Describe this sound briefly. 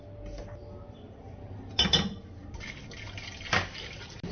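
Metal spoon and ingredients clinking and knocking against an aluminium pressure cooker pot: scattered light clicks.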